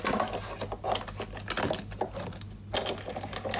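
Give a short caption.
Sizzix Big Shot die-cutting machine being hand-cranked, its rollers pressing a plate sandwich with a plastic embossing folder through, with clacks and knocks of the plates and folder being handled.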